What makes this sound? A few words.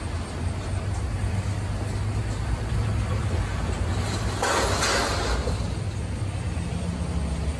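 road traffic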